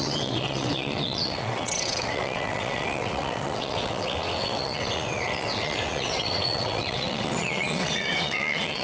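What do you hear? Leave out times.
Wild songbirds singing and chirping, several overlapping.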